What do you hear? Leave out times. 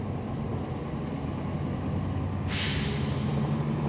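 Cummins ISL9 diesel engine of a NABI 40-SFW transit bus heard from the rear seats, running steadily.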